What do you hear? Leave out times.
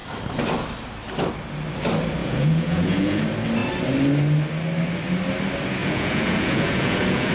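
EG2Tv Ivolga electric commuter train pulling out past the platform. Its wheels click over rail joints.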